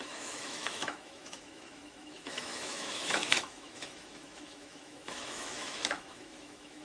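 TK-801D electric leather skiving machine running with a steady low tone, while a leather strip is shaved by its round bell knife three times, each pass a hiss of about a second ending in a sharp click.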